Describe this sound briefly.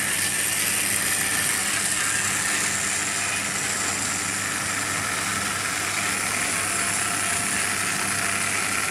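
Märklin H0 model trains, diecast locomotives pulling tin-plate wagons, running on stamped-steel M-track: a continuous mechanical rattle of wheels and motors over the metal rails, with a steady low hum underneath.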